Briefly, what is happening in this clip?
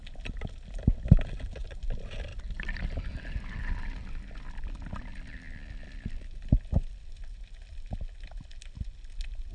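Underwater sound through a GoPro's waterproof housing: water rushing and bubbling around a swimming diver, with scattered clicks and knocks.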